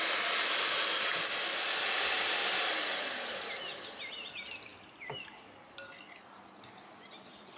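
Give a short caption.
Electric hand mixer with twin wire beaters whisking eggs and powdered sugar in a glass bowl for a sponge batter.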